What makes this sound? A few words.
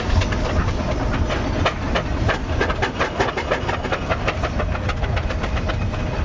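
steam traction engine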